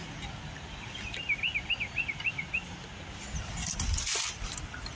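A bird calls a quick run of about seven high chirps. About four seconds in comes a short, louder burst of rustling and scraping as a hooked tilapia is handled on the grassy bank.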